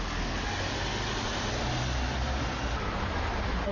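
Steady city street traffic noise: a low rumble of cars with no single event standing out.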